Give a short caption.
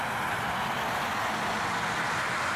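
Airbus A320's twin CFM56 turbofan engines at takeoff thrust.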